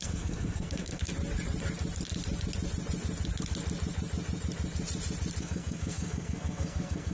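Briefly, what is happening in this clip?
A small engine idling, with an even, fast chugging that holds steady throughout.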